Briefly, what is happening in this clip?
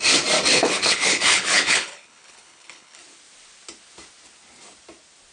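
Japanese pull saw flush-cutting a protruding spruce wedge on a stool top.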